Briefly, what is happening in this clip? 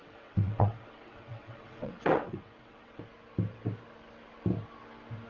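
Chef's knife cutting rounds off a large zucchini on a plastic cutting board: uneven sharp knocks as the blade goes through and hits the board.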